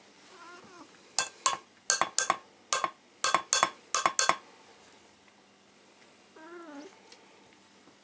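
A metal spoon tapping on a tin of cat food in a quick rhythmic pattern, about a dozen sharp clinks starting about a second in and lasting about three seconds: the feeding call the cats have learned to come to. A cat meows briefly before the tapping and again near the end.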